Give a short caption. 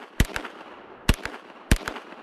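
B&T GHM9 9mm semi-automatic pistol firing a long string of shots, some single and some in quick pairs and threes, each shot trailing off in a short echo.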